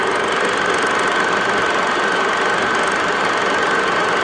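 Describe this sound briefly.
A click.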